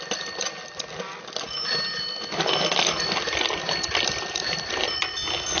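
Child's bicycle with training wheels rolling on a concrete sidewalk: tyres and training wheels rattling with irregular clicks, and short high chirping tones throughout.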